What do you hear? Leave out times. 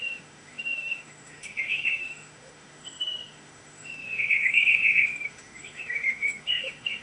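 Wild forest birds calling in short high chirps, whistled notes and trills, one after another with brief pauses.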